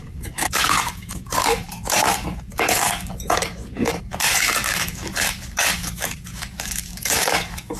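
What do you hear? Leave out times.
Frozen fruit roll-ups topped with chamoy and tahini being bitten and chewed.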